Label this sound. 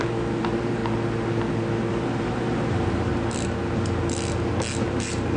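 ratchet wrench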